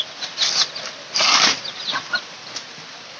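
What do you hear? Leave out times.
Green husks being torn and peeled off fresh ears of corn by hand.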